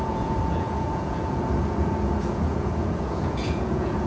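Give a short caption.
Steady mechanical hum of café ventilation and equipment.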